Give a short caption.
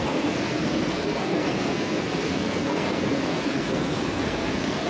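Steady rushing wind noise on a GoPro action camera's microphone, even throughout with no distinct events.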